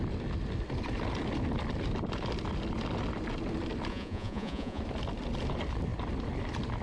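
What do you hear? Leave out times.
Wind buffeting the microphone over the rumble and small knocks of a mountain bike rolling fast down a dirt trail.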